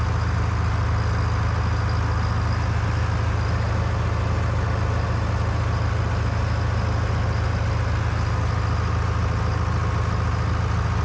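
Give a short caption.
IHC 844-S tractor's diesel engine running at a steady, even speed while it drives slowly, pulling a loader wagon through the grass.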